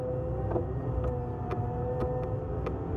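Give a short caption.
A motor vehicle engine running steadily at idle, a continuous low rumble with a few short rattling clicks.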